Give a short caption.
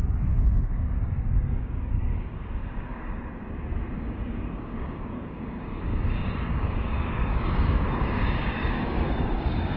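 McDonnell Douglas MD-80-series airliner's twin rear-mounted jet engines on landing approach.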